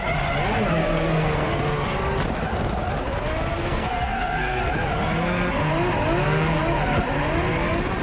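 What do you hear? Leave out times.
Individual-throttle-body Nissan R33 Skyline drift car with its engine revving high and falling back again and again while the tyres skid.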